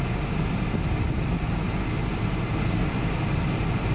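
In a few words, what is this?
car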